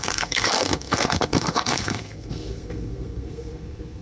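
A Pokémon trading-card booster pack's foil wrapper being torn open, with a quick run of rips and crackles over the first two seconds. Quieter crinkling and handling follow.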